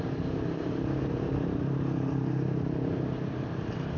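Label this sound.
traffic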